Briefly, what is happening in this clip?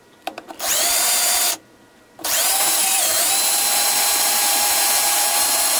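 Cordless drill spinning a brass screw bit against the muzzle of a rifle barrel, lapping the crown with lapping compound.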